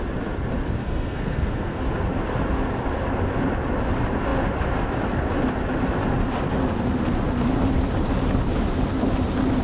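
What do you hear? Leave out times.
WaveShark electric jetboard riding over the water: a continuous rush of water and wind buffeting the microphone, with a steady low hum underneath.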